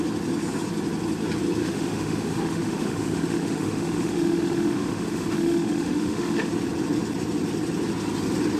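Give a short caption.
JCB 3DX backhoe loader's diesel engine running steadily while the backhoe arm digs rock and swings it to the tipper truck. A few sharp knocks of bucket and stone are heard along the way.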